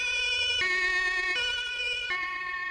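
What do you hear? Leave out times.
German two-tone emergency siren (Martinshorn) on an ambulance van.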